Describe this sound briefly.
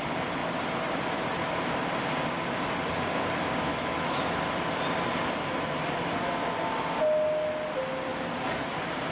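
Steady air-conditioning and equipment hum inside a Bombardier Innovia APM 100 light-rail car standing at a station with its doors open.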